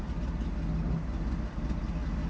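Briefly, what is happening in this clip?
Tow truck engine running steadily as the truck maneuvers slowly.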